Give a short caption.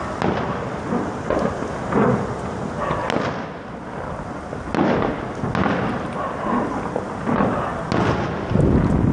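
Aerial firework shells bursting.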